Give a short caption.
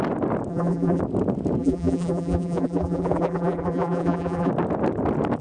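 Wind buffeting the microphone.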